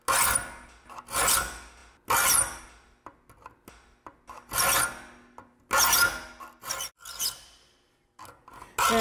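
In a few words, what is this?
file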